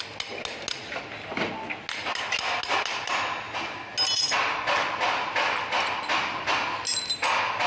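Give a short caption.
Hammer tapping out the front axle of a scooter's disc-brake wheel.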